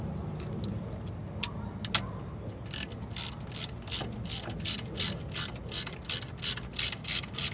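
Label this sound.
ratchet wrench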